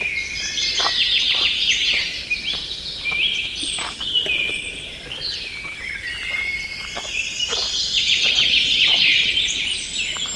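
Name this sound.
birdsong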